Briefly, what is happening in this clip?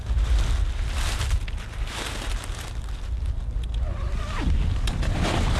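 Tent being pitched: poles and nylon fabric handled, with rustling and a few sharp clicks in two spells.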